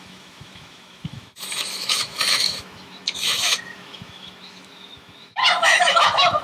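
Two short rasping bursts of noodles being slurped, then a group of young women laughing loudly together from about five and a half seconds in.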